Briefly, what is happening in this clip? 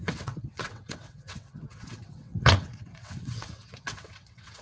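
Scattered knocks and taps as footballs are handled and bumped about on artificial grass.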